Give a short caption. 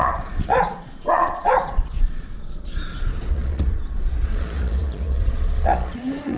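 A dog barking.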